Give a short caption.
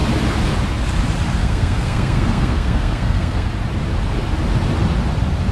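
Small waves washing onto a sandy beach.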